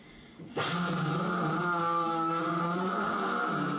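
A woman's voice holding one long, rasping, throaty sound at a steady pitch for about three and a half seconds, starting under a second in. It is an exaggerated guttural Arabic "h" drawn out in the middle of the name Zahra.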